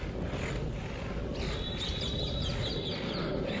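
Oxelo Carve 540 longboard's wheels rolling over rough, patched asphalt with a steady low rumble. From about one and a half seconds in, a bird chirps a quick run of high notes for about two seconds.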